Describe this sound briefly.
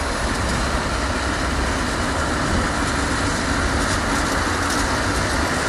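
A long freight train of covered hopper wagons rolling past: a steady rumble and rattle of steel wheels on the rails.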